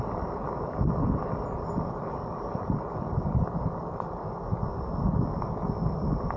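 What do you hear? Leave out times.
Bike rolling along a gravel road: steady tyre and wind noise with irregular bumps and knocks from the rough surface, a few sharp clicks, and a faint high steady whine behind it.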